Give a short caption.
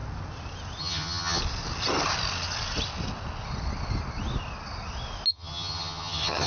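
ZD Racing DBX-10 1/10-scale electric RC buggy driving about on grass.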